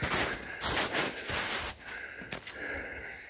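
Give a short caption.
A person walking over rough ground: irregular footsteps, with their breathing close to the microphone.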